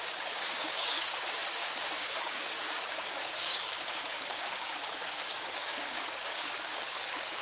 The sound of a river, including some background sounds like birds. The river is medium in size with a good amount of force, but not the most furious river in the world. The water was rushing over stones. Recorded in Australia, and looped in REAPER.
Have a sound request?